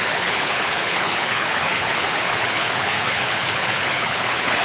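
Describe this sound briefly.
Steady rushing of a waterfall in heavy flow after rain upstream.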